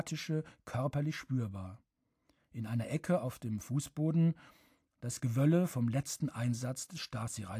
Produktion: Deutschlandradio Kultur/Norddeutscher Rundfunk 2009
Teistungen, Germany, 8 August 2009